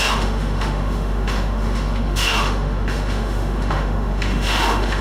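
Three short, hissing breaths, about two and a half seconds apart, from a man doing barbell squats, in time with his reps. Under them is a steady low hum.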